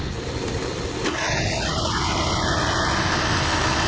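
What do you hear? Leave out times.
An angle grinder grinds a steel bar with a steady hiss.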